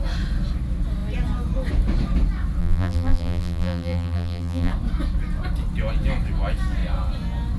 On the train, Binaural recordings